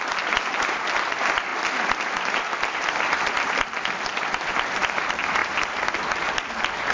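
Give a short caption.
Audience applauding steadily, a dense, continuous patter of hand claps.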